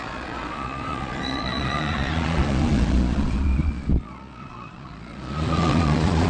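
Steel roller coaster train running through its loop with riders screaming, over a rumble of wheels on the track. A sharp knock comes about three and a half seconds in, and the rumble swells loud near the end as the train sweeps close past.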